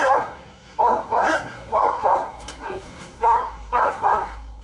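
A dog barking repeatedly in short barks, often two close together, about once a second.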